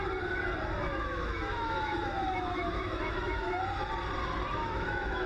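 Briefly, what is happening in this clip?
Fire truck sirens wailing. Two rising-and-falling sweeps overlap out of step, each climbing quickly and sliding down more slowly, over a steady low rumble.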